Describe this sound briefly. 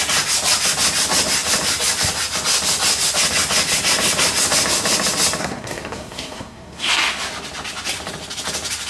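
Sandpaper rubbed by hand in quick, even back-and-forth strokes along the handle of a wooden spoon clamped in a vise.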